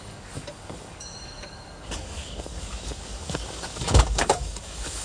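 A few faint knocks, then a low rumble sets in about two seconds in, and a car door shuts with two loud thumps a little after four seconds.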